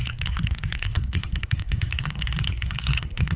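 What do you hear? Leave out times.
Fast typing on a QK60 60% mechanical keyboard with a translucent case: a dense, continuous patter of keystroke clacks, broken by a few short pauses.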